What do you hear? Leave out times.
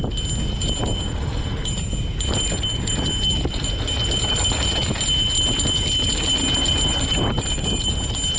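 Mountain bike descending a rough dirt singletrack at speed: wind rumbling on the microphone, with the bike's chain and frame rattling and clicking over the bumps and a steady high whine underneath.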